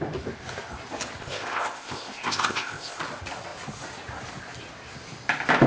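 Sheets of paper rustling and being handled on a table, with soft knocks and scrapes; the loudest rustle comes near the end as a sheet is lifted.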